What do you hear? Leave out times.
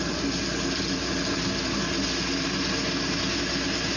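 Spatula clacking and scraping against a frying pan, a string of sharp knocks.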